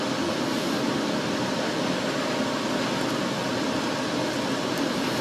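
UD-3206H wide-format inkjet printer running as it prints, a steady mechanical whir from its fans and travelling print-head carriage.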